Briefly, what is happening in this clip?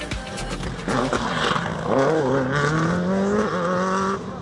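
Rally car engines at high revs on a tarmac stage, pitch climbing hard and dropping back at each gear change, with tyres squealing as a car slides through a junction.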